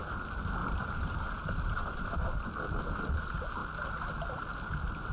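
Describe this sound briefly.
A sailing dinghy under way: wind buffeting the microphone in uneven gusts over the wash of water along the hull, with scattered small taps and splashes.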